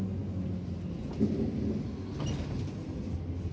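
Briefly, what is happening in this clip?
ZiU-682 trolleybus heard from on board: a low steady hum.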